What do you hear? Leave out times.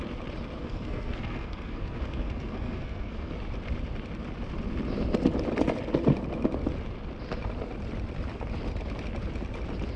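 Wind rushing over an action camera's microphone as a KTM Ultra Fire 27.5 mountain bike rolls along a gravel forest road, with tyre noise on the gravel and scattered short knocks from bumps.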